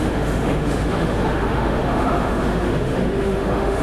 ESAD, Caldas da Rainha, Portugal - 1º place
inside the building on the first floor with balcony
stereophonic pickup
28 February 2014